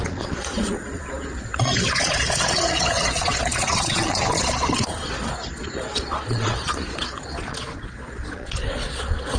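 Wet eating sounds of curry and rice eaten by hand: chewing, lip-smacking and fingers squishing the food, with a louder, noisier stretch from about one and a half to five seconds in.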